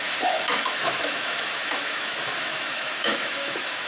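Rabbit pieces sizzling as they brown in olive oil in a stainless steel sauté pan, with metal tongs clicking against the pan a few times as the pieces are turned; the loudest click comes a little past three seconds in.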